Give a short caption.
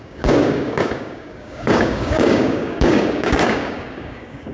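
Consumer fireworks. A ground firework sprays sparks with a continuous hissing crackle and regular thuds.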